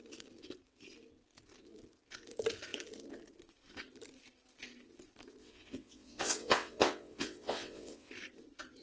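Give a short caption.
Dry, gritty sand-cement lumps and gravel crunching and crumbling as bare hands scoop, squeeze and break them, with grains trickling down. The crunching comes in irregular handfuls.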